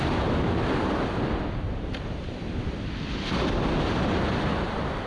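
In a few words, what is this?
surf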